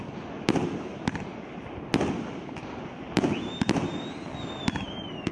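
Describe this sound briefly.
A 49-shot, 1.5-inch fireworks battery firing shot after shot.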